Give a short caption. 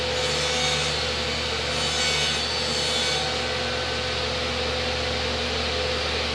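Table saw running and cutting along the edge of a plywood door panel, a steady motor hum under a hiss of blade cutting wood.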